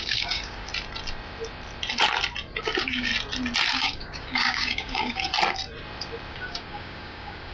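Wrapper of a trading-card pack crinkling and tearing as it is opened by hand, in irregular sharp rustles that die away about two thirds of the way through.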